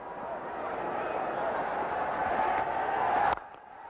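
Stadium crowd cheering, swelling steadily louder over about three and a half seconds as the ball runs to the boundary, then cutting off suddenly.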